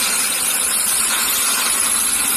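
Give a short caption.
Fully loaded lorry's diesel engine labouring up a steep hairpin bend under heavy load, passing close by, with a steady hiss over it.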